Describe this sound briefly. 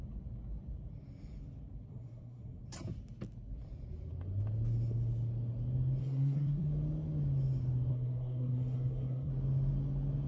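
Chrysler 300's engine and road rumble heard from inside the cabin.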